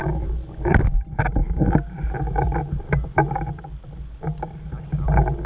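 Wind and water noise around kayaks at sea, a steady low rumble, with a sharp click about a second in and scattered lighter clicks and knocks of handling.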